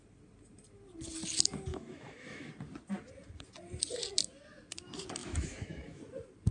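A small crumpled wrapper packet crinkling in short bursts as it is handled and dropped on carpet, with a faint voice murmuring underneath.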